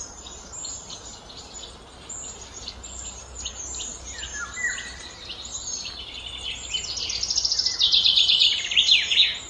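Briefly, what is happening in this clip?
Birds chirping and singing on and off, with three louder bouts of rapid chirping.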